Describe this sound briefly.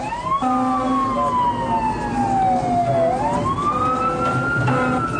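Fire engine siren: three long wails that rise quickly and fall slowly.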